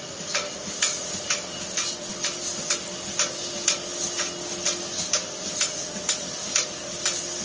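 SAVEMA friction feeder and conveyor belt running, feeding flat packaging items one by one. A sharp click comes about twice a second over a steady machine hum.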